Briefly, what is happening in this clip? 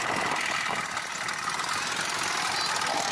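Motorboat engine running, with water splashing and wind noise on the microphone.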